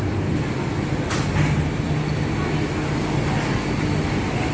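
Mitsubishi Crystal Mover people-mover train standing at the platform with a steady low hum as its platform screen doors open, with one short sharp click about a second in.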